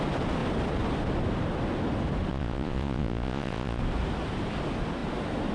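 Sea waves washing and breaking against a rocky shore, a steady surf with a slightly louder surge at the start, and wind on the microphone.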